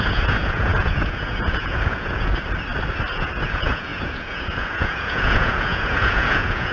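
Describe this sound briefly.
Wind and rain on an outdoor nest-cam microphone: a steady rushing noise that swells in gusts, with low rumbling buffets.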